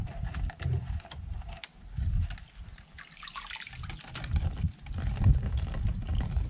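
Water splashing and trickling, with scattered short clicks and knocks and uneven low rumbling. The splashing is strongest about two and a half to four and a half seconds in.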